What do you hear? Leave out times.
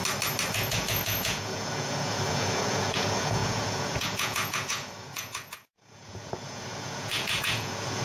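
Hammer striking a drift to drive a taper roller bearing outer race home into a Land Rover LT76 transfer box casing.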